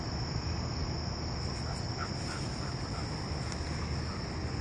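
Low, steady rumble of wind on the microphone under a steady high-pitched insect drone, with a few faint chirps about two seconds in.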